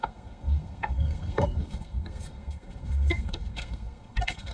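Irregular small clicks and knocks of hydrofoil parts and a hand tool being handled during assembly, the loudest about one and a half seconds in, with a few soft low thumps.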